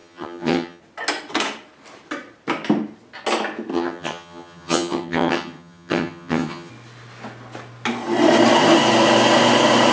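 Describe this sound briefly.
Clicks and knocks of a Ryobi benchtop bandsaw being adjusted by hand.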